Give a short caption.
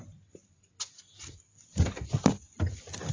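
Ford Mustang GT's door being opened and a person getting into the passenger seat.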